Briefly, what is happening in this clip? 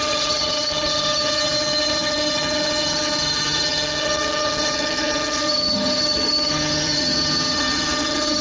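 CNC router spindle running at speed with a steady whine as its bit cuts grooves into an MDF board.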